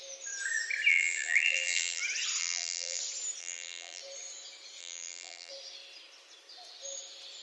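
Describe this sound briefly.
Eurasian blackbird singing.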